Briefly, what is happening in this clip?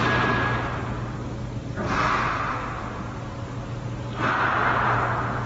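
A person's breathing heard close to the microphone.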